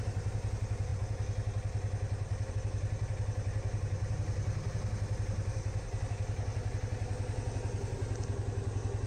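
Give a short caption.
Yamaha FZ25's single-cylinder engine idling steadily.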